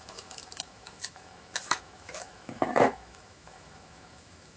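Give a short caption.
Scissors cutting freehand through a sheet of white paper: a run of short, uneven snips.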